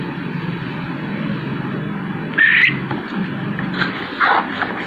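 Handling noises of a cardboard product box and a card: one short, loud squeak about two and a half seconds in, a rustle about four and a half seconds in and a click near the end, over a faint low hum.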